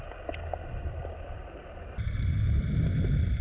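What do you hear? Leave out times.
Muffled water noise picked up by a GoPro's microphone underwater: a heavy low rumble with sloshing and gurgling.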